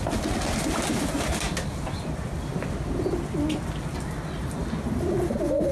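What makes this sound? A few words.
pigeon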